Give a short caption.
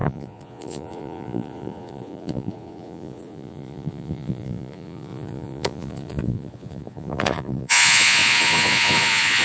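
Compact router running at high speed and cutting flutes into MDF board: a loud, steady high-pitched whine that dips slightly in pitch under load.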